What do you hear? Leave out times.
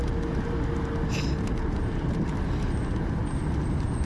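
Steady road noise of a moving car heard from inside the cabin: engine and tyre noise.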